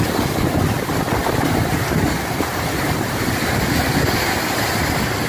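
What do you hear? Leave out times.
Ocean surf breaking and washing over rocks in a steady rush, with wind buffeting the microphone.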